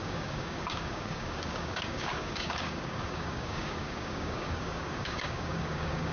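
Small sharp clicks from a handheld infrared thermometer being triggered to take a temperature reading: one about half a second in, a quick run of four around one and a half to two and a half seconds in, and two more close together later, over faint room hiss.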